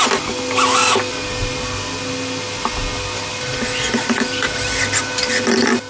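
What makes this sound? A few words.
jigsaw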